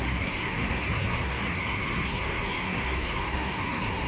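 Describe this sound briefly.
Boat engine running steadily with a low rumble, heard from on board a small boat.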